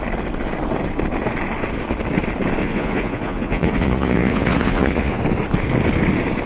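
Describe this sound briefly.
Mountain bike riding fast over a snowy trail.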